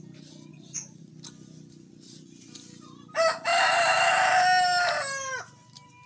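A rooster crows once, about three and a half seconds in: a short opening note followed by a long held call that drops in pitch at its end.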